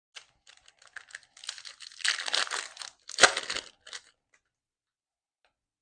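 A foil trading-card pack wrapper (Panini Absolute Football) being torn open by hand: crinkling and ripping, with the sharpest, loudest tear about three and a half seconds in.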